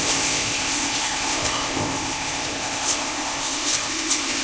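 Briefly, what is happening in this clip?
Automatic horizontal waste-paper baler and its feed conveyor running, a steady mechanical hum.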